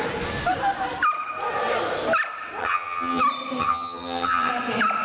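A dog giving about half a dozen short, high-pitched yelps while it runs an agility jumping course, with voices in the hall.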